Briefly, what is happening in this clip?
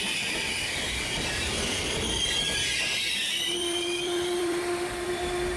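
An FS E656 electric locomotive and its train of coaches roll slowly past, with a steady rumble of wheels on rail and wheels squealing in several high-pitched tones.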